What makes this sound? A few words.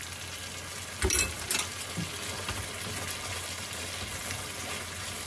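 frying pan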